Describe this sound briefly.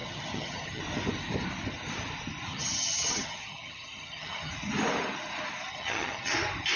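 A CNC stainless-steel sink seam welding machine works over steady machine noise.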